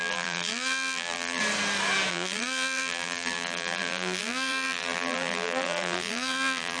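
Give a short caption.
Several 600cc two-stroke race snowmobiles running hard together around a snocross track, their engines at high revs.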